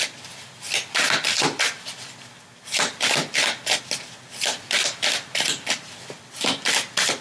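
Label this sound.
shuffling cards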